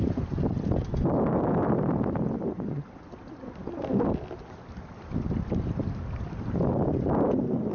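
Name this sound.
wind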